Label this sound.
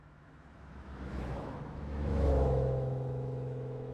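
car engine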